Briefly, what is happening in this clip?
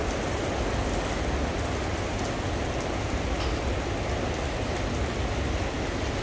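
Steady heavy rain hissing down on the pavement and street.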